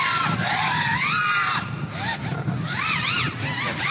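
A 5-inch FPV racing quadcopter on a 6S battery flying laps, its brushless motors and props whining. The pitch swoops up and down with every throttle change, in a quick run of short rising-and-falling arcs near the end.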